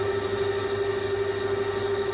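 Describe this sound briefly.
Metal lathe turning a hydraulic cylinder piston while the tool skims deep scratches off its outside, cutting a steady stream of swarf. The lathe runs with a steady whine and a low hum under the cutting noise.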